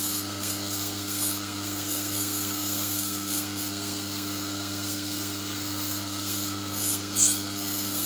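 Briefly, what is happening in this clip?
Myford lathe running steadily with a light turning cut on a brass bar under a very slow power feed: a steady hum from the motor and drive.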